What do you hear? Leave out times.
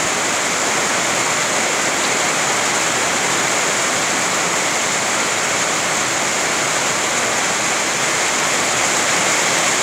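Steady rainfall, an even hiss with no single drops or other sounds standing out.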